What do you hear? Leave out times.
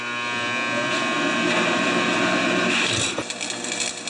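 Electric arc welding: after a few sharp metal taps.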